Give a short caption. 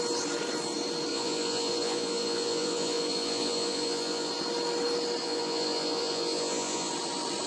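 Vacuum cleaner running steadily with a steady whine, its hose drawing dust out of a refrigerator's clogged condenser coils.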